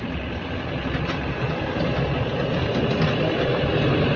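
Engine of a small tourist road train's tractor unit running steadily as it pulls its carriages around a bend, with rolling wheel and road noise, heard from aboard a carriage. It grows slightly louder toward the end.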